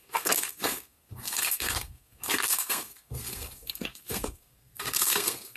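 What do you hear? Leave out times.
Thick homemade slime being pressed, kneaded and pulled apart by hand, giving irregular bursts of short clicks and pops with brief pauses between them.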